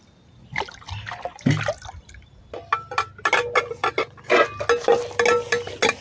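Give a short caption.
Water poured from a plastic bottle splashing and dripping onto metal pots and plates being rinsed, in short, repeated pours with light clinks of metal.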